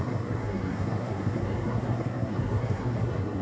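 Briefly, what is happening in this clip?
Steady drone of a ferry's engines under way, with a low hum under a constant rushing of wind and water.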